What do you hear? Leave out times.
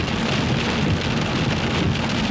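Heavy thunderstorm rain pelting a vehicle.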